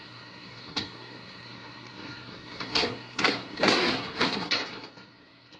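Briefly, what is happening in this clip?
Carrom Super Stick dome hockey table in play: control rods sliding and clacking, and plastic players knocking the puck around the rink. Scattered single knocks.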